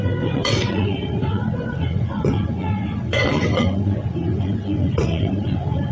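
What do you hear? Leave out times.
Metal fork and spoon clinking against a ceramic soup bowl while noodles are eaten: a handful of sharp, separate clinks.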